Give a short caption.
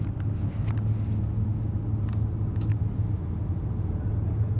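Steady low hum of supermarket refrigerated display cases.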